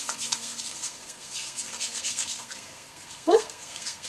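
Hands rubbing lotion into the skin: a soft, faint swishing of palm against palm.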